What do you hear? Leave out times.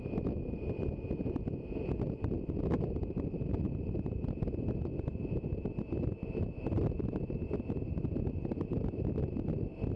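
Heavy wind noise buffeting the microphone on a BMW K1600 GTL motorcycle riding at road speed, with a faint steady high-pitched whine underneath.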